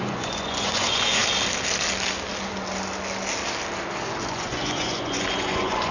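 A clear plastic bag crinkling as it is handled in the hand, with the sharpest crackles about one to two seconds in.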